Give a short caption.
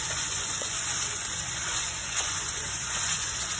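Steady hiss of quinoa and vegetables frying in a pan while a wooden spatula stirs them.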